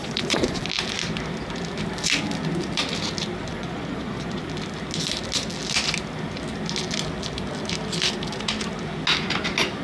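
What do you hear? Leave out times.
Crinkly foil lollipop wrapper being snipped with scissors and peeled off by hand.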